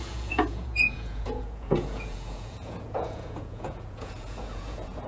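Metal hand tools clinking and knocking against a tractor engine as a water pump is fitted: a handful of irregular clinks, the sharpest with a brief metallic ring about a second in, then a few lighter taps.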